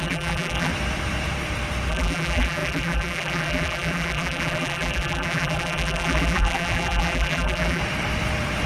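Steady wind rush and low buffeting over an action camera's microphone in paraglider flight, with a faint steady tone running under it.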